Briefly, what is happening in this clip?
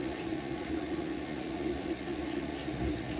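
Pet grooming blow dryer running steadily, blowing air through the dog's coat as it is brushed out, with an even rushing hum.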